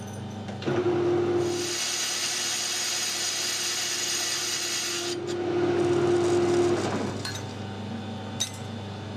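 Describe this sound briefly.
Metal lathe running with a steady hum while the tool takes a turning cut on the register of a chuck back plate.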